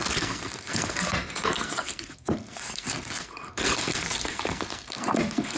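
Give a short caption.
Plastic Priority Mail shipping envelope being handled and pulled open, crinkling and crumpling with irregular sharp crackles.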